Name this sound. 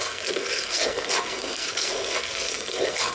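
stirring pan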